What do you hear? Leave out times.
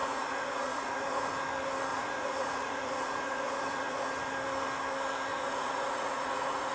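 Handheld electric heat gun running steadily, a constant blowing rush with a low hum, as it dries cyanotype sensitizer on paper.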